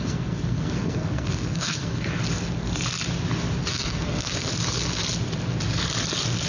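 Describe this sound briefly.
Knife slicing through fat and membrane as the inside skirt is separated and peeled off a Kuroge Wagyu beef outside plate: irregular short scraping, tearing and crackling strokes, several in quick clusters, over a steady low hum.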